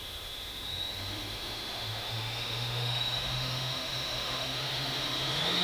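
3DR Iris+ quadcopter's four brushless motors and propellers spinning up on the ground. Their whine grows louder and slowly rises in pitch, then climbs sharply about five and a half seconds in as the throttle is opened for takeoff.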